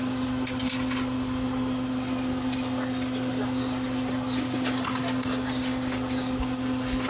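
A few small, sharp clicks and taps as resistor leads are pushed through and handled on a circuit board, the loudest near the end, over a steady low electrical hum.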